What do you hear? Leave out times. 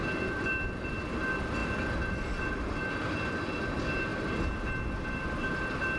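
Freight train of tank cars and covered hoppers rolling past at a grade crossing: a steady rumble and clatter of steel wheels on rail, with a few sharp clacks early on. A steady high ringing tone sounds throughout.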